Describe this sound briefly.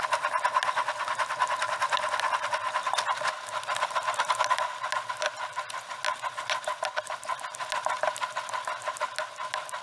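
Canoe being paddled.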